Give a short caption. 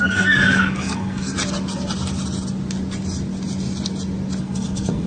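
Paintbrush strokes brushing Mod Podge glue over tissue paper on a plastic planter, a faint repeated scratchy brushing over a steady low hum.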